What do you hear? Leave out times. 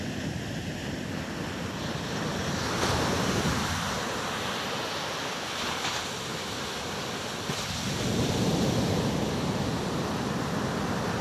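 Atlantic Ocean surf breaking and washing up the beach.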